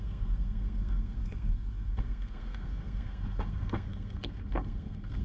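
Low, steady rumble and hum of a slow-moving vehicle rolling along a brick-paved path, with a few short sharp clicks or rattles in the second half.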